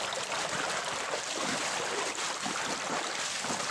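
Shallow river running steadily over stones, a loud even rush of water.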